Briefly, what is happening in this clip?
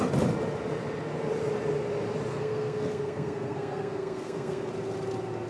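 Kintetsu 8600 series electric train running on field phase control: a steady motor whine falls slowly in pitch as the train slows, over constant wheel-and-track rumble.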